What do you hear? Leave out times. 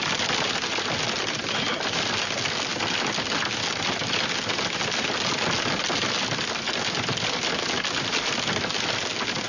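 Heavy rain, with hail in it, pelting a car's windshield and roof, heard from inside the moving car as a dense, steady patter of countless small hits.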